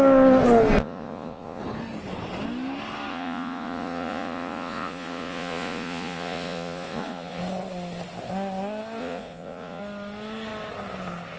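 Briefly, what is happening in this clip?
Ford Escort RS1600 rally car engine revving hard, its pitch climbing and dropping again and again through gear changes and lifts.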